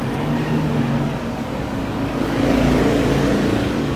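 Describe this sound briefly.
Motor vehicle engines running, a steady low rumble with engine notes that shift in pitch.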